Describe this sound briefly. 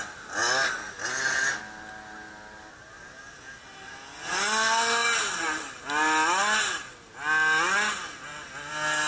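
Quarter-scale radio-controlled Formula 1 model car's motor revving up and cutting back again and again as it drives the circuit.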